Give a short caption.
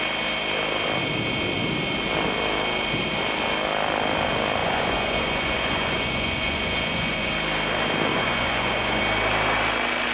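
Stretched T-Rex 600 electric RC helicopter, heard from a camera slung beneath it: the 12S electric motor and rotor run with a steady high whine over rotor wash.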